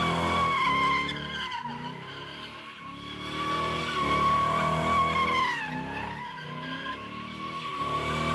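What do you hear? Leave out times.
Car drifting: the engine revs up and falls back again and again while the tyres squeal in long screeches, dropping in pitch as each slide ends.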